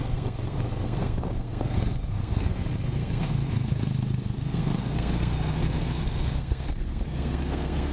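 Motorcycle engine running while riding, with wind and road noise rushing past the microphone; the engine note drops lower about halfway through.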